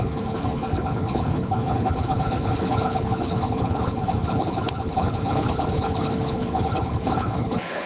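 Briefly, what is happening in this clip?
Steady mechanical hum and rumble of a vehicle test rig under the car's wheels.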